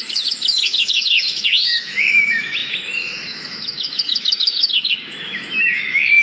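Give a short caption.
Birdsong: several birds chirping and singing in rapid, overlapping trills, with short lulls now and then.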